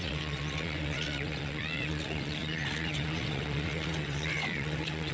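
A few faint, short bird chirps over a steady low hum.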